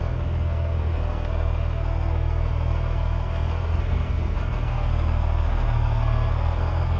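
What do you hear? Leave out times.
1998 Peterbilt semi truck's diesel engine running steadily.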